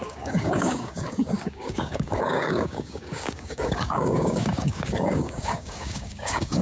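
Great Dane puppy and a small dog play-fighting, with short irregular dog growls and grumbles.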